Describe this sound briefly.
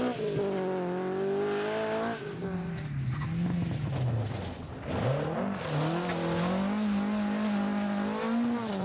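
Rally car engines at full throttle, one car after another, with the revs climbing and dropping again and again through gear changes and lifts.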